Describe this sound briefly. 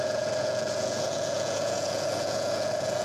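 Gryphon diamond bandsaw running with a steady hum.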